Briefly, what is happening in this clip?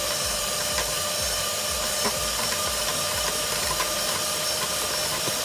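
Electric hand mixer running, its beaters whipping egg whites and lemon juice into meringue.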